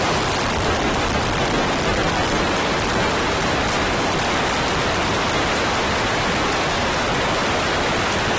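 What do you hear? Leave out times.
Onboard camera of an S800 Sky Shadow FPV flying wing in flight: a loud, even rush of wind and propeller noise over the microphone, clipped at full level and unchanging throughout.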